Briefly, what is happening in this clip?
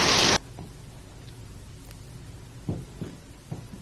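Heavy rain pouring down and pattering on a wet street, a dense hiss with fine drop ticks.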